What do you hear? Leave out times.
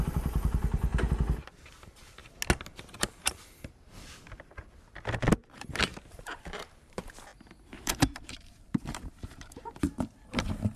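Motorcycle engine running with heavy wind rush on the helmet-mounted microphone.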